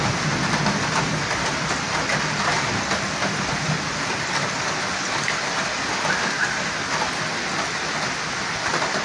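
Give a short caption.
Steady rain falling.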